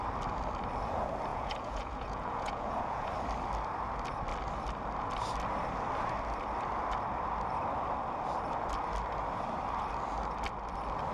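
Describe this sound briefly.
Steady roar of car traffic on the adjacent bridge roadway, mixed with a low wind rumble on the bicycle-mounted microphone while riding.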